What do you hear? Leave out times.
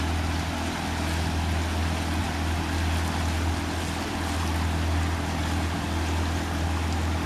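Pontoon boat's outboard motor running steadily at slow cruising speed, a constant low hum, with an even hiss of water moving past the boat.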